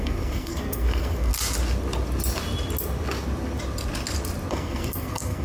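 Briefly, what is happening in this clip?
Crisp, hollow puri shells cracking as a thumb pokes holes in their tops for filling: several sharp crackles.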